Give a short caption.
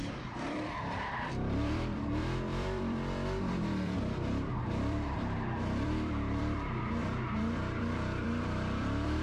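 Drift car being driven hard, its engine revving up and down again and again as the rear tires skid and squeal.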